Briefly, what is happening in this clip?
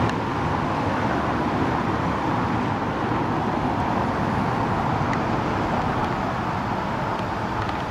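Steady road traffic noise, with cars passing one after another in slow swells.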